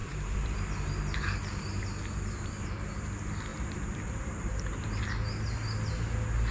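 A steady low rumble with a small bird twittering in short phrases twice, over faint crunching of cats eating dry kibble.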